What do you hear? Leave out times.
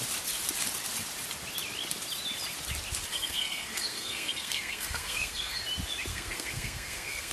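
Goats browsing on cut leafy branches: leaves rustling and twigs crackling as they pull and chew.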